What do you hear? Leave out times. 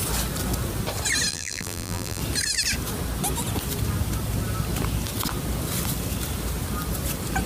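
Nigerian Dwarf goat kids bleating.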